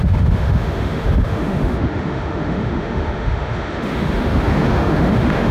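Wind and sea surf: a steady rushing noise, heaviest in the low end, that swells gradually over the last couple of seconds.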